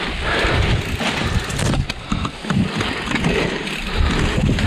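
Mountain bike rolling over rocky dirt singletrack: steady tyre and trail noise with rattling and clicking from the bike as it bumps over rocks, and a sharp knock about one and a half seconds in and another near the end.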